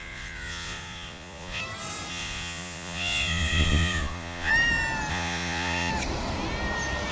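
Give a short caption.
Several stray cats meowing over and over, their high calls overlapping and rising and falling in pitch.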